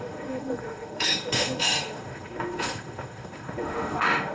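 Dishes and utensils clinking and knocking a handful of times, sharp and short, the loudest near the end, over a faint steady hum.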